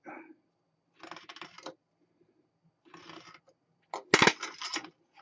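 Craft knife blade scoring a brick-embossed modelling sheet along a steel ruler, cutting the sheet so that it can be snapped along the line. Two short scraping strokes come about a second and a half apart, then a louder, sharper scrape with clicks about four seconds in.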